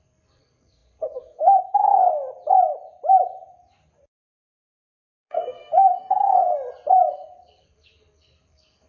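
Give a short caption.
Male spotted dove cooing.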